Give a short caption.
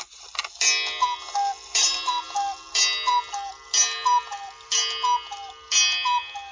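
Mechanical Black Forest cuckoo clock striking the hour with its cuckoo call.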